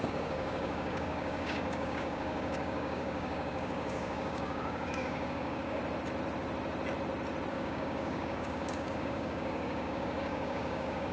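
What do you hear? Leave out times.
A steady, unchanging motor hum like an idling engine, with a few faint, light clicks scattered through it.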